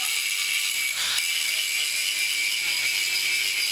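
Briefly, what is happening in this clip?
Angle grinder running steadily against the edge of a boat propeller blade, grinding down damage from the propeller striking a rock.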